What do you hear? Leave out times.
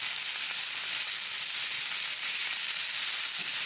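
Food sizzling steadily in an oiled frying pan, with a few faint clicks of a utensil.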